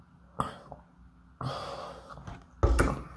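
A breathy exhale after a drink through a straw, then a loud thump just before three seconds in as the paper cup is set down on the table.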